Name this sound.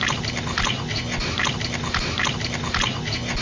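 chewing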